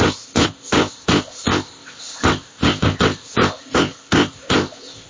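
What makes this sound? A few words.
knocking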